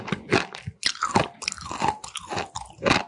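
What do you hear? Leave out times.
Close-miked chewing of raw Styela plicata (warty sea squirt).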